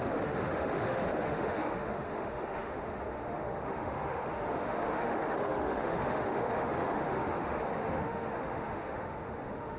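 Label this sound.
ocean waves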